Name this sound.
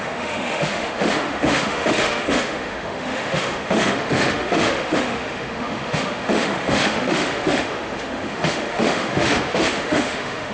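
freight train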